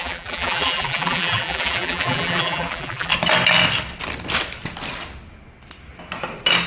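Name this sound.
plastic bag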